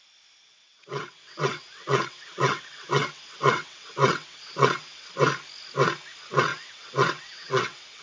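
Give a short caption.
Male African lion roaring.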